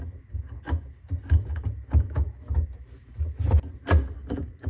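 Fluorescent tubes being fitted into the lampholders of a dual F20T12 fixture: irregular clicks, knocks and rubbing of the glass tubes and the metal fixture against a wooden bench. The loudest knocks come about four seconds in.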